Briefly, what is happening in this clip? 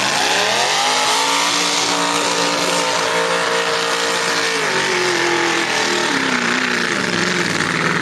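Lifted Jeep's engine revving hard as it churns through a mud pit on spinning mud tires, under a heavy noise of churning tires and mud.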